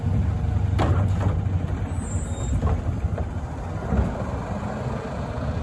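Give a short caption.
Autocar ACX Labrie Automizer side-loader garbage truck driving slowly past on a snowy street.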